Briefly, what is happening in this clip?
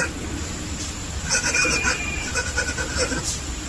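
Fountain pen with a black oxide Jowo #6 medium steel nib writing cursive on paper: faint, soft scratching of the nib in short runs of strokes with brief pauses between words.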